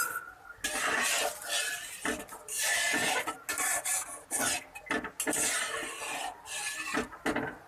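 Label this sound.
spatula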